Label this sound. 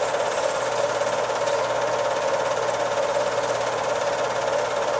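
film projector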